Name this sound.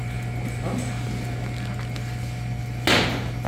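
room tone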